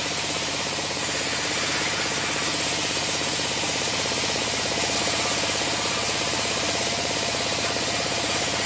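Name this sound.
band saw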